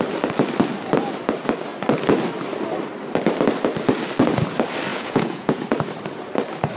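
Aerial fireworks display: shells bursting in quick, irregular succession, several sharp bangs a second at times over a continuous noise.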